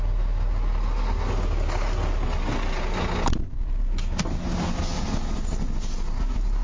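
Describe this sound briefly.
Ford Ranger pickup driving on a dirt road, heard from inside the cab.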